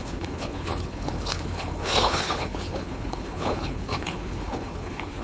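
Close-up chewing of a mouthful of rice eaten by hand: scattered soft wet mouth clicks, with a louder burst about one and a half seconds in, over a low steady hum.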